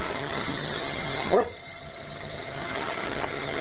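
A cordless stick vacuum runs steadily with a high whine. About one and a half seconds in, a young Australian Shepherd gives one sharp, excited bark at it. Just after the bark the vacuum sound dips briefly, then builds back up.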